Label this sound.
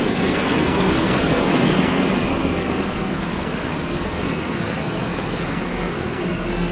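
traffic noise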